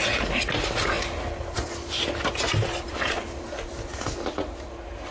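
Paper magazine pages being handled and turned: faint rustling with scattered soft clicks and taps.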